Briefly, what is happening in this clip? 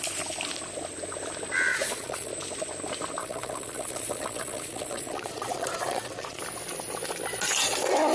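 Chicken gravy simmering at a boil in a large aluminium pot, a faint steady bubbling.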